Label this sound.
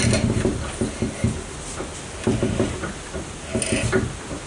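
hand tap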